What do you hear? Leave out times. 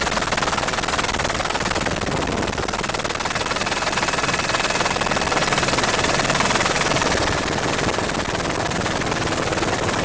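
Helicopter's rotors and engine running steadily.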